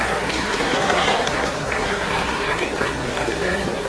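Indistinct voices of spectators talking in the stands, a low crowd murmur with no single clear speaker.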